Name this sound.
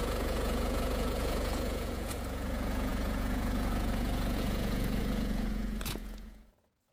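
car engine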